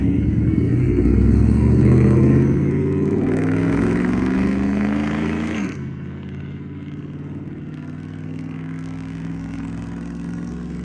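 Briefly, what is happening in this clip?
Cammed 5.3-litre V8 of a 2006 GMC Sierra pickup with long-tube headers, pulling away and accelerating.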